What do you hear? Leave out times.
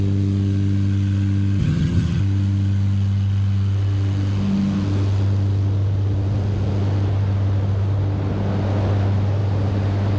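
Zenith STOL 750 light aircraft's engine and propeller running at a steady drone through its takeoff and climb-out.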